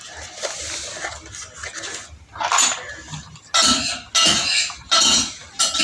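Hard plastic vacuum-cleaner motor housing clattering and knocking against the motor and body as it is handled and fitted into place. A soft rustle is followed from about two and a half seconds in by a string of about seven sharp knocks.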